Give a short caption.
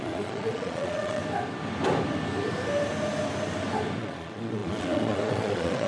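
Elekta Versa HD linear accelerator gantry rotating: a steady mechanical rumble with a faint whine that wavers up and down in pitch and a couple of light knocks. It carries a rubbing sound from the moving covers against the static ones, which the engineers are checking for whether it is normal friction.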